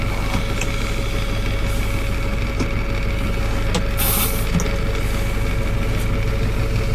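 GAZ Valdai truck's diesel engine idling steadily, heard from inside the cab. A few light clicks and a brief rustle come about four seconds in.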